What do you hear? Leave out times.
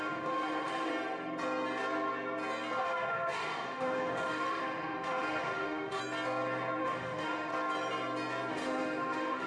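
Church tower bells ringing in a full peal: several bells struck over and over, their strikes overlapping continuously, with a deep hum held steady beneath.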